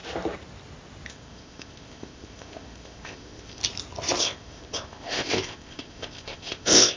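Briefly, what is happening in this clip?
Close-miked eating: chewing and mouth noises with many small clicks of wooden chopsticks and a spoon against the dish, and a few louder noises spread through.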